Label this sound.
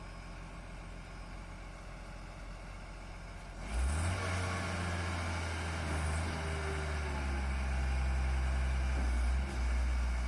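forklift engine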